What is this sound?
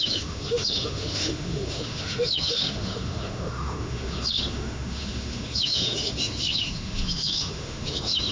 Soundscapes > Nature
empty schoolyard in Tunisia countryside
ambiance, ambience, birds, chicken, countryside, El-Kef, field-recording, school, school-yard, sparrow, sparrows, Tunisia, Tunisie, voices, women